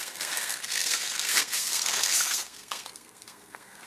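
Thin plastic packaging sleeve crinkling and rustling as it is pulled off a soundbar by hand. The crinkling stops about two and a half seconds in.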